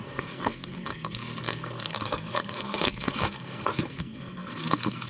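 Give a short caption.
Encased football card box being opened by hand: the foil wrapping crinkles and tears, and the cardboard box and lid scrape and tap in irregular crackles.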